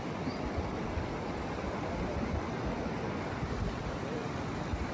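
Steady rushing of river water, an even noise with no distinct splashes.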